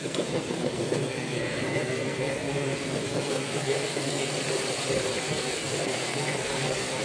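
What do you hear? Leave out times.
Floodwater churning and splashing around the wheels of a van moving along a flooded road.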